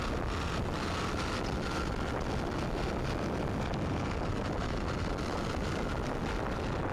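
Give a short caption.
Loud, steady wind rumble on the microphone together with the running of a moving vehicle pacing alongside trotting horses.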